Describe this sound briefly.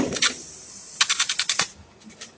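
Laser cutting machine cutting steel plate: the cutting head's gas jet hisses in several loud bursts separated by pauses of quieter hiss. Some bursts carry a rapid crackling pulse.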